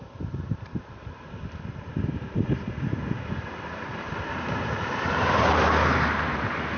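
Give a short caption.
Cars passing close by on an asphalt road one after another.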